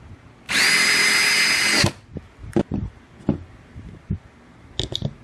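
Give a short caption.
Cordless DeWalt drill/driver driving screws through a steel hinge into PVC board.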